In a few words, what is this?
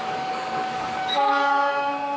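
locomotive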